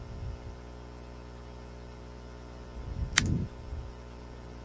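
Steady low electrical hum, with a single computer mouse click about three and a half seconds in.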